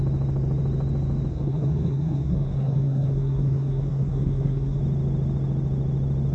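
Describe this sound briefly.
Helicopter in flight: a loud, steady drone with a constant low hum.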